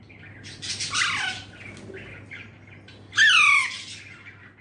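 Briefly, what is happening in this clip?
Baby Alexandrine parakeets squawking.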